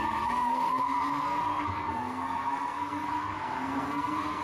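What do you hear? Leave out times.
BMW E36 3 Series convertible doing donuts: the tyres squeal without a break while the engine is held at high revs, its pitch wavering.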